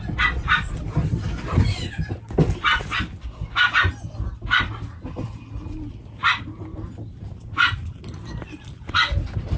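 A dog barking: about a dozen short, separate barks spaced irregularly.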